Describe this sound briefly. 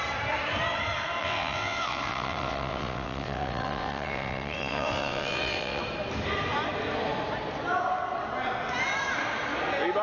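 Basketball bouncing on a hardwood gym floor during a youth game, amid overlapping chatter from players and spectators that echoes in the large hall.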